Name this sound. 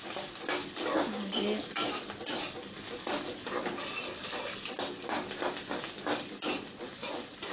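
frying noodles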